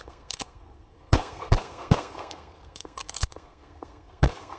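Semi-automatic pistol being fired: three quick shots about 0.4 s apart a little over a second in, and a fourth near the end, with lighter sharp clicks in between.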